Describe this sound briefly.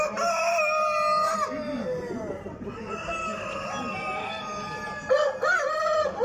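Roosters crowing: three long crows one after another, the first and last the loudest.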